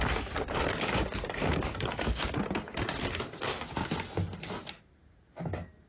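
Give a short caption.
Folded paper instruction leaflet rustling and crinkling in several bouts as it is handled and unfolded.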